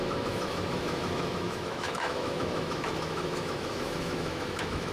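Steady low mechanical hum of workshop background, with a sharp metallic click a little over one and a half seconds in and a lighter click near the end, from a spanner and small fittings handled against a rusty steel dashboard panel.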